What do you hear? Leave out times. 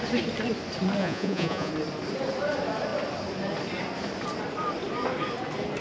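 Indistinct talk of several people nearby, no single voice in front, over a steady high hiss.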